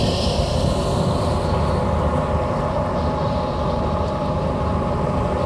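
A boat's engine running steadily, heard from on board: a continuous low rumble with a thin steady hum.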